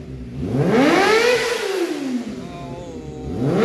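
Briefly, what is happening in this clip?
Kawasaki ZX25R's 250 cc inline-four engine being revved in neutral through an aftermarket Akrapovic carbon exhaust.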